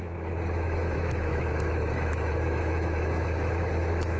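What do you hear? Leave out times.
YD100 two-stroke motorized-bicycle engine running with its muffler cap removed: a loud, steady, deep exhaust note.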